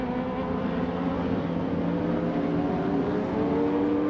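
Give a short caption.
Several racing sportbike engines at high revs, their pitch rising under acceleration and dropping at gear changes and off the throttle, the notes of different bikes overlapping as they pass.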